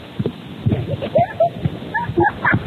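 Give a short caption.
A soccer ball being juggled on foot.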